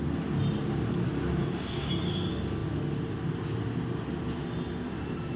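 A steady low rumble of background noise, engine-like, with no speech.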